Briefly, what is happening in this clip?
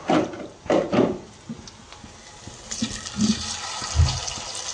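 A spoon stirring thick, wet pakora batter in a bowl, a quick run of squelching strokes.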